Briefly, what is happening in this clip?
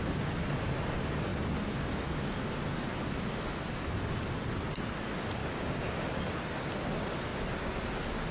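Steady rain with rolls of thunder.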